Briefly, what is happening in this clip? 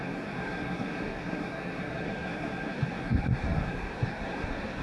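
Peterbilt 320 front-loader garbage truck idling while a dumpster is banged into position.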